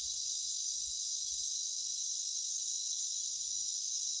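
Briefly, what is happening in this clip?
A cicada singing close by.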